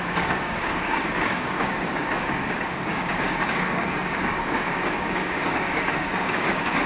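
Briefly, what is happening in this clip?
Passenger coaches of a departing train rolling along the track, a steady rumble with occasional faint wheel clicks over rail joints.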